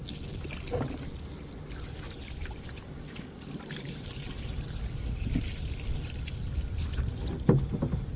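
Water from a garden hose spraying and trickling steadily over a fish-cleaning table's cutting board as it is rinsed down.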